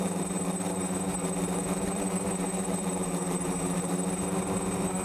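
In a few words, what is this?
quadcopter drone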